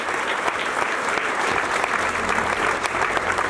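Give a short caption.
Audience clapping steadily: dense applause from many hands, sustained without a break.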